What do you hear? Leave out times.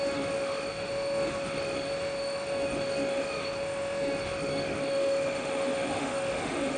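Vacmaster upright vacuum cleaner running steadily on carpet: a constant motor whine at one pitch over the rush of suction.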